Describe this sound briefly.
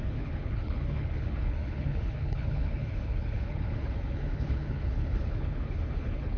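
Jeep driving slowly up a loose volcanic-cinder trail, heard from inside the cab: a steady low rumble of engine and tyres on the cinders.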